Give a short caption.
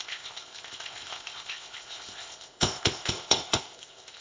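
Wire balloon whisk beating egg into creamed butter in a glass bowl: a steady wet stirring sound with fast clicking of the wires against the glass.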